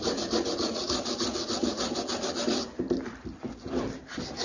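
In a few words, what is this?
wire brush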